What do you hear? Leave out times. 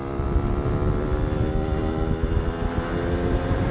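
Yamaha RD 135 two-stroke motorcycle engine on the move, revving up and changing gear.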